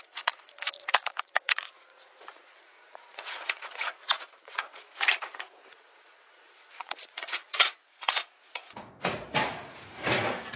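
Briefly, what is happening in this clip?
Irregular clatter of clicks, knocks and rattles as the metal and plastic parts of an Electrolux clothes dryer are handled and unscrewed during its teardown.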